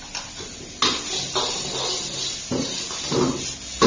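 Vegetables frying in a hot wok over a gas burner, the sizzle jumping up loud about a second in and carrying on. Near the end a metal ladle clatters against the wok as it is tossed.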